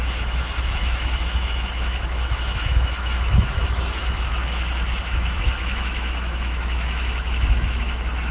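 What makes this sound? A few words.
RC airplane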